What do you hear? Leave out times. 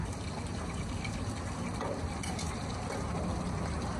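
Eggs frying in hot oil in a large shallow pan, sizzling steadily, with metal spatulas scraping and clicking against the pan.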